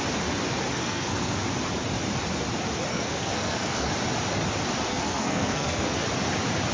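Waterfall cascading down broad rock slabs: a steady rushing of water without breaks.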